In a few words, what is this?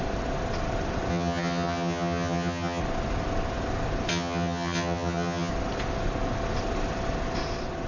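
room hum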